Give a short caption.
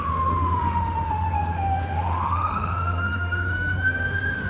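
Emergency vehicle siren on the wail setting.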